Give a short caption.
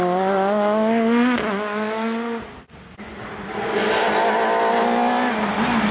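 Ford Fiesta S2000 rally car's two-litre four-cylinder engine running hard under acceleration.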